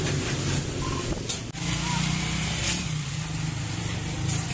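A vehicle engine running steadily with a low hum, and a sharp clack about one and a half seconds in.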